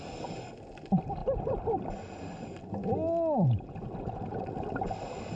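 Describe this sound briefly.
Scuba diver breathing through a regulator underwater.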